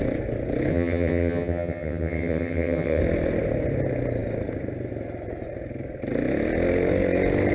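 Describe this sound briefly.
Quad bike (ATV) engine running under way on a dirt track.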